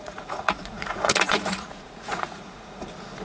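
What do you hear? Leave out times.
Bench-work handling sounds in irregular bursts.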